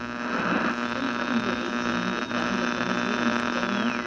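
A steady droning hum that swells in over the first second. A faint high whistle above it drops in pitch near the end.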